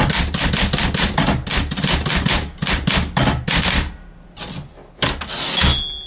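Typewriter keys struck in quick succession for about four and a half seconds, then a few separate clacks, and the typewriter's bell dings once about five and a half seconds in, ringing for about a second.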